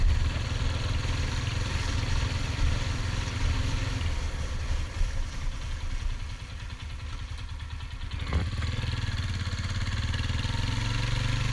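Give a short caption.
Stallion Centaur 250 Max motorcycle engine running under way.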